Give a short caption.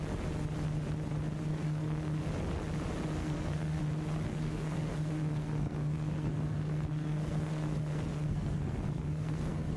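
Steady low mechanical hum under a constant rushing noise, the hum dipping briefly a few times.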